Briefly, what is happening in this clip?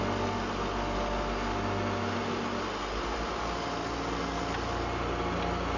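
The diesel engine of a John Deere backhoe runs with a steady low drone as its arm digs into wet mud.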